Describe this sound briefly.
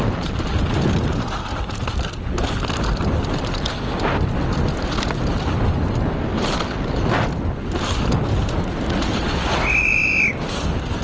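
Downhill mountain bike descending fast over a rough dirt and rock trail: loud wind rushing over the bike-mounted camera's microphone, with the bike rattling and knocking over bumps.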